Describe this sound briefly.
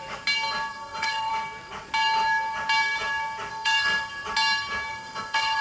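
Steam locomotive #242 working under steam.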